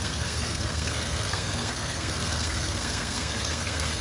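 Breaded chicken pieces deep-frying in hot oil in a pan: a steady sizzle with fine crackling.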